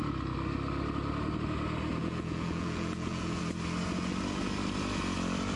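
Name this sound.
dirt bike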